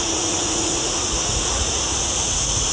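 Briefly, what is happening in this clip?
Cicadas buzzing in a dense, steady, high-pitched chorus, over a low rumble.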